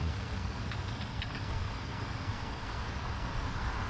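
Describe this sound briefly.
Thin-sliced pork belly sizzling on a pan over a portable gas burner.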